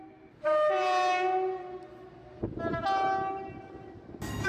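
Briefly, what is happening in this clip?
Train horns sounding in quick succession: a long string of short blasts of different pitches, one after another.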